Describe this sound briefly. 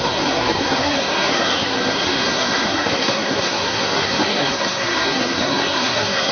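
Norfolk Southern diesel freight locomotive sounding its multi-note air horn for a grade crossing: a long blast.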